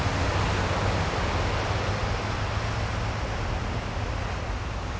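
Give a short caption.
Sea surf washing ashore.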